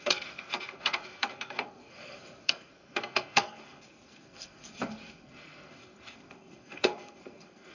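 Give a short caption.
Screwdriver working screws out of the top of a metal pellet-stove vent pipe tee: irregular light clicks and scrapes of steel on the pipe, with a few sharper clicks.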